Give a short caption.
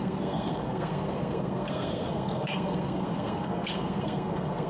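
Close-up sounds of a person chewing a meal of rice and fish: wet squishing mouth noises and many small irregular clicks and smacks, over a steady low hum.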